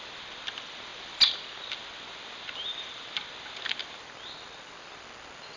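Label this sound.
click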